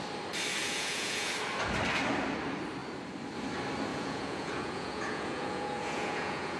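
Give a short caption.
Slaughter-line machinery running: a steady mechanical drone with two steady hum tones, as the overhead shackle chain conveyor and pumps work.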